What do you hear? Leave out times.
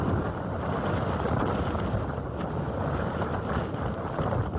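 Wind buffeting the microphone: a rough, gusting rumble that rises and falls in strength.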